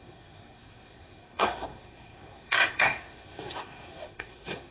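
A small glass bowl knocks sharply against a ceramic plate three times, once about a second in and twice more a second later, as melted butter is poured onto pizza dough. The knocks are followed by quieter, sticky squishes of a hand kneading the buttered dough.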